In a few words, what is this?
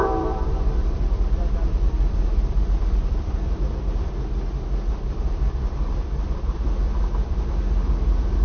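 train horn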